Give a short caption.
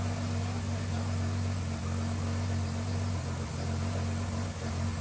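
Newly built, turbocharged GM Vortec 4200 inline-six idling steadily on its first start.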